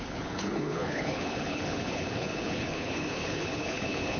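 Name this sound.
machinery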